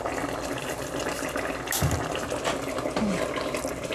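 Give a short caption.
Coconut-milk chicken curry bubbling at a boil in a pot, with scattered short clinks of a utensil against the pot.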